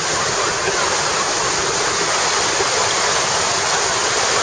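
Water rushing steadily over a river weir, a continuous white-water roar of churning water.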